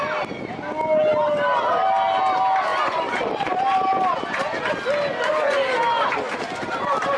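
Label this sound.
crowd shouting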